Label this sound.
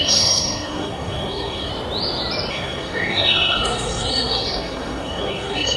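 bird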